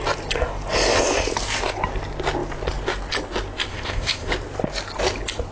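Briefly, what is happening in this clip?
Close-up eating sounds of a person slurping slippery clear noodles in sauce and chewing: a run of small wet mouth clicks, with a few longer, louder slurps as strands are sucked in.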